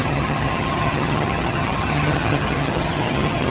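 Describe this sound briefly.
Double-decker bus driving past at low speed and pulling away.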